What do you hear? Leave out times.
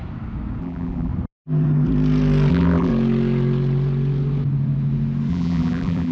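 Race cars passing on the circuit one after another, loud engines rising in pitch under acceleration and falling on downshifts and braking, often with two cars heard at once.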